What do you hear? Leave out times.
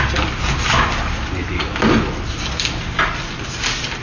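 Paper being handled and unfolded, a rustle with scattered light clicks and knocks.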